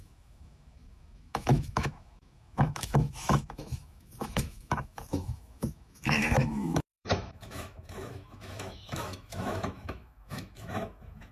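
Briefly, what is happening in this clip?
Irregular short knocks and taps mixed with scraping and rubbing as cats paw at and move against household objects: a cardboard scratcher and a plastic jug.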